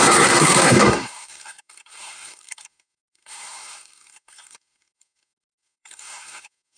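Electric sewing machine stitching a seam in a quick burst of about a second, then stopping, followed by near silence.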